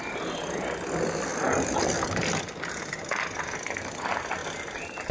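Fat-tyre bicycle coasting past with its rear freewheel ticking and tyre noise on the road surface, with a short falling squeal near the end.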